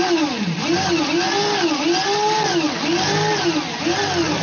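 A motor running with its pitch rising and falling over and over, a few swells a second.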